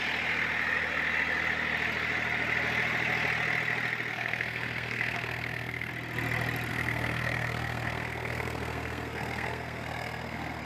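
Massey Ferguson 7250 DI tractor's three-cylinder diesel engine running steadily under load while driving a 7-foot rotavator through the soil, with the rotavator churning the earth. The tractor pulls the rotavator without strain.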